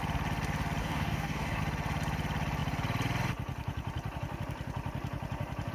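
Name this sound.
motorcycle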